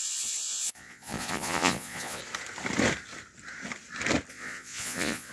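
A steady hiss that stops abruptly about half a second in, followed by irregular rustling and crinkling from shoes and cloth being handled close to the microphone.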